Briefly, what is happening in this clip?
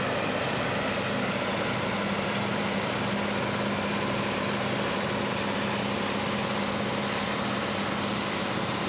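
Caterpillar 637D twin-engine scraper's diesel engines working under load while the scraper loads dirt in the cut.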